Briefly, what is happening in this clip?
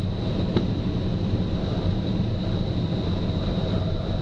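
Steady wind and airflow noise of an engineless glider in flight, with a faint steady high tone over it.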